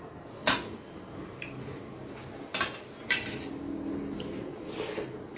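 Hand mixing rice and curry on a stainless steel plate: fingers scraping the steel, with sharp clinks against the plate about half a second in and twice around two and a half seconds in.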